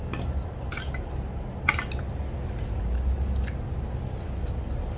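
Metal fork clinking and scraping against a plate while picking up noodles, peas and egg, with a few sharp clicks in the first two and a half seconds, the loudest about two seconds in, and soft chewing between them.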